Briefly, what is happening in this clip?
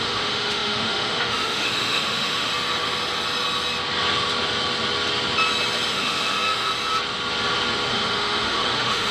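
Large sawmill band saw running with a steady whine and cutting through tropical hardwood timber as slabs are fed through the blade, with a few short knocks of wood.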